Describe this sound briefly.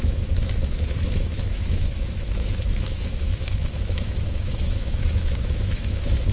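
Wood fire burning in a fireplace: a steady low rumble and hiss of the flames, with scattered sharp crackles and pops from the burning logs.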